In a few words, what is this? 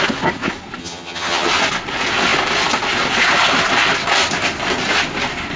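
plastic packet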